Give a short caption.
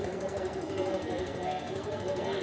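A steady, rattling engine drone with indistinct voices talking over it.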